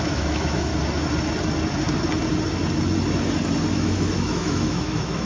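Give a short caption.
Steady background rumble of a running motor vehicle engine.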